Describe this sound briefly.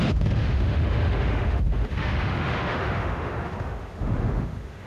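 Battle sound of artillery and tank-gun fire with shell explosions: a string of sudden blasts, each trailing off in a deep rumble.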